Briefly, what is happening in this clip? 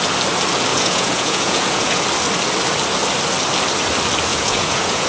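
A steady, even hiss like falling rain, with faint scattered ticks.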